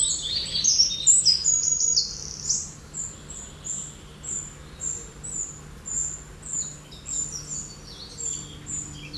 In the Brabant-Wallon rural landscape, the irritating shouts of two Spotted Flycatchers, discussing between them. At the beginning, there's a few sound of agricultural works. After, the birds you can hear are [french name and english name] :
Gobemouche gris (Spotted Flycatcher) - tsii tsii tsii.
Troglodyte mignon (Eurasian Wren) - tac tac tac tac
Pic vert (European Green Woodpecker)
Buse variable (Common Buzzard) - yerk, yeerk.
It's great to listen the Common Buzzard, as it's not so easy to record it, it's a very moving bird of prey.